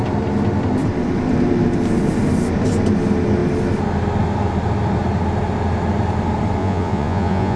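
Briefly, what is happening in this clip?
John Deere combine's diesel engine running steadily while it is used to lift a draper head off its head cart.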